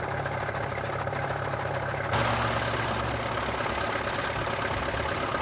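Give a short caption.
Vintage tractor engine idling steadily.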